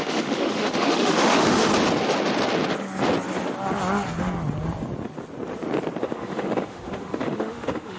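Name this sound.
rally car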